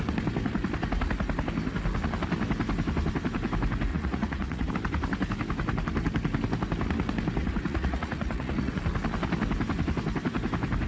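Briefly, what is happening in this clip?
Steady, rapid rotor chop of a flying rotorcraft, running at an even level throughout.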